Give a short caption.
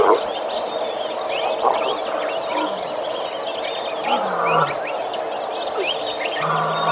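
Young lions growling and snarling a few times as they play-fight.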